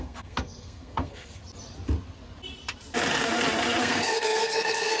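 A few sharp knocks, then an electric blender starts about two thirds of the way in and runs loud and steady, blending papaya juice, before cutting off suddenly.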